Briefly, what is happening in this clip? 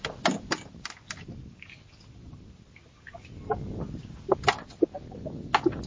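Scattered sharp clicks and light taps of eating at a table: hands and utensils on plates, a knife and sea urchin shells.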